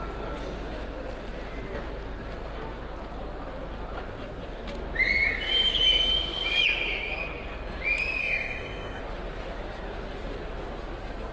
moers, moers festival, tent atmo and announcement - moers, moers festival, fred frith - cosa brava and final applaus
soundmap nrw - social ambiences and topographic field recordings
Moers, Germany, 4 June 2010